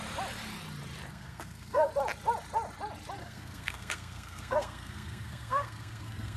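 A dog giving short, high yips: three early on, a quick run of about six around one and a half seconds in, then single yips about a second apart. A steady low hum runs underneath.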